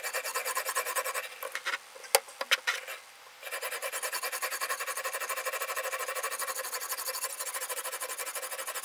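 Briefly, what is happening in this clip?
A sharpening stone on a guided-rod knife sharpener is stroked steadily along the edge of a Damascus steel chef's knife, making a continuous rasping scrape.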